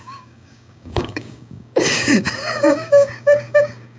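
A man's laughing fit, mostly silent at first: a wavering tone fades out at the start, a sharp knock comes about a second in, then a run of short, wheezy laugh bursts, about three a second.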